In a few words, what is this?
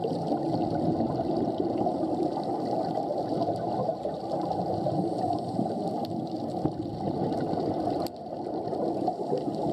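scuba bubbles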